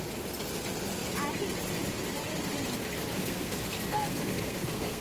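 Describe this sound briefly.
Small hail mixed with rain falling on a wooden deck and pergola.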